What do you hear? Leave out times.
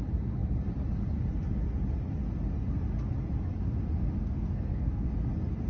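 Airbus A319 cabin noise: a steady low rumble of engines and rushing air, heard from inside the cabin.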